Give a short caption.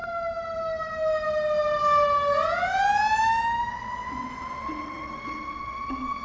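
Emergency vehicle siren wailing.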